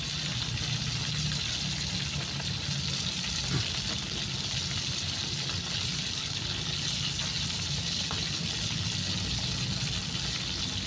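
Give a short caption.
Whole fish frying in hot oil in a wok, a steady sizzle with a few faint clicks here and there.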